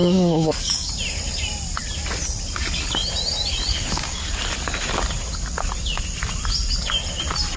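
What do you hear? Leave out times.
Birds chirping steadily, with scattered footstep clicks.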